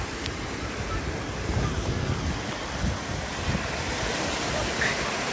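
Sea waves washing onto the shore, with wind rumbling on the microphone.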